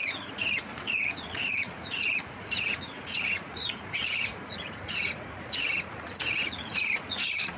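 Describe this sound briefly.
Budgerigar chicks giving their begging calls.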